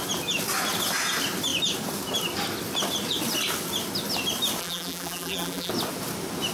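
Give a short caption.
A brood of 10-day-old American Dominique chicks peeping, with many short, high chirps overlapping. A few brief bursts of rustling and fluttering come through as the chicks move about in the wood shavings.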